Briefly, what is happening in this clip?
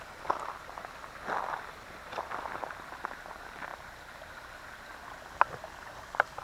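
Footsteps crunching on a gravel trail at a walking pace, uneven and fairly faint.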